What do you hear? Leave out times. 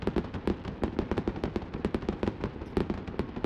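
New Year's Eve fireworks display.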